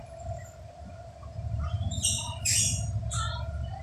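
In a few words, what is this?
baby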